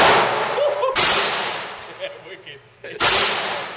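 Three pistol shots from a Glock 45 9mm: one right at the start, one about a second later, and one about two seconds after that. Each shot has a long echoing decay in the enclosed range lane.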